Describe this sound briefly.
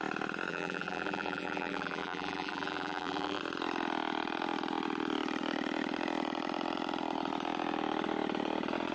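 Small two-stroke chainsaw at full throttle, ripping a log lengthwise into boards.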